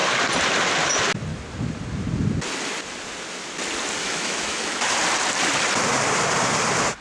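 Small stream running and splashing over rocks, a steady noise of flowing water that changes abruptly in loudness several times.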